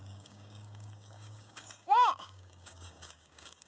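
A young child's short wordless vocal sound, its pitch rising then falling, about two seconds in. Under it are faint crinkling and rustling of dry woodchips and a low steady hum that dies away after about three seconds.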